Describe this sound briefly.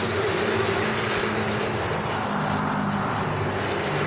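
An Avro Lancaster bomber and escorting WWII single-engined fighters flying overhead in close formation: the steady, deep drone of many piston engines and propellers together.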